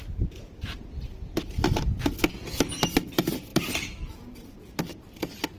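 A wooden spatula scraping and knocking against the inside of a metal ice-cream pot as soft ice cream is stirred and scraped down: a string of irregular clicks and scrapes, busiest in the middle.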